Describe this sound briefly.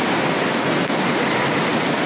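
Steady rushing noise of churning water from an indoor pool and its bubbling hot tub.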